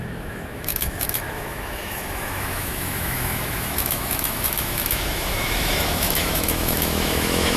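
Airbus A350-941's Rolls-Royce Trent XWB jet engines on final approach, a roar growing steadily louder as the airliner comes in to flare over the runway, with a faint rising whine near the end. Several short bursts of rapid clicking from camera shutters cut in over it.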